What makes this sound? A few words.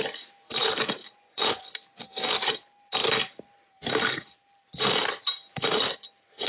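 pick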